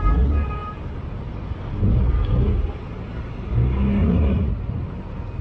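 Car engines in street traffic, the low rumble swelling three times as vehicles pass or rev. A steady high tone stops about half a second in.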